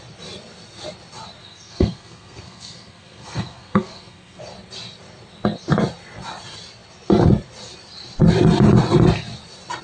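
Wooden embroidery hoop knocking and clattering as it is handled and refitted over the fabric. A few scattered knocks, then a loud run of quick rattling knocks near the end.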